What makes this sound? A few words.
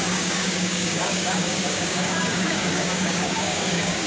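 steam locomotive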